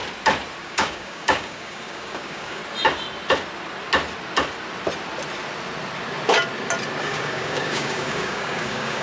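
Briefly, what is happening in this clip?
Meat cleaver chopping roast duck on a thick round wooden chopping block.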